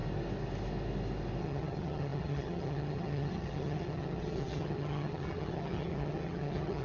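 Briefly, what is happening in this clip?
Steady low machine hum made of several constant tones.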